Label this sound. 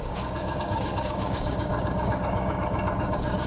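car exhaust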